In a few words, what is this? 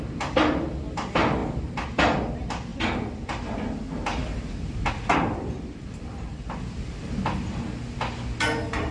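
hammer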